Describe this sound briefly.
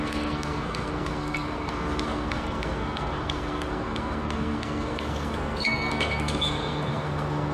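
Hall ambience at a table tennis match between points.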